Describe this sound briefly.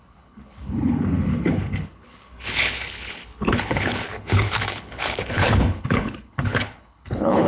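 Plastic bag rustling and things being moved and set down in drawers.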